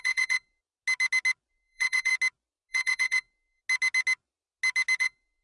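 iPhone alarm ringing: groups of four quick high-pitched beeps, repeating about once a second.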